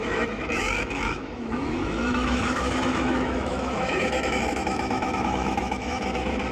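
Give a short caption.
A car doing a burnout: the engine is held at high revs and rises and falls over and over as the tires spin.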